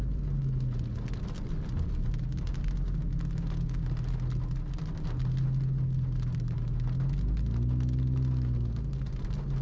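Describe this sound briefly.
Car engine and road noise heard from inside the cabin while driving, the engine note rising and falling several times as the car speeds up and slows.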